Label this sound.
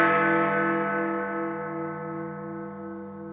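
bell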